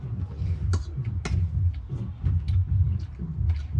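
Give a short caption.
Cutlery clicking against a plate during a meal.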